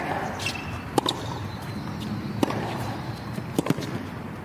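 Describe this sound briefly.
Tennis serve and baseline rally on a hard court.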